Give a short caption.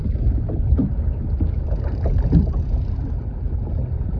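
Wind rumbling on the microphone over choppy water slapping the side of a small fishing boat, with a few sharp knocks.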